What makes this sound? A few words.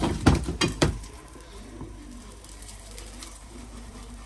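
knocks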